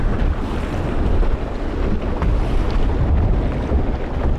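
Loud wind rumbling on the microphone over rough, choppy sea, with waves churning around a small boat and breaking on jetty rocks.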